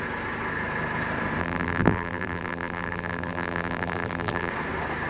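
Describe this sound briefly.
A fishing boat's engine running steadily with a constant whine over its hum.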